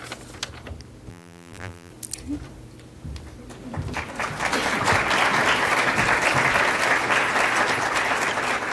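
Audience applauding, starting about three and a half seconds in and fading out near the end, after a few faint clicks.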